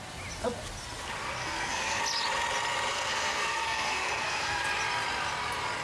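A small motor running steadily with a faint wavering whine, building up about half a second in, with a short sharp sound just before.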